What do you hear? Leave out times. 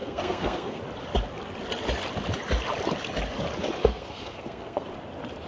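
Shallow river water rushing and splashing around dogs wading and paddling through it on leashes.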